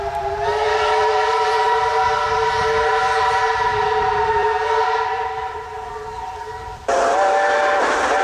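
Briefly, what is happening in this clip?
New Zealand Railways steam locomotive whistles.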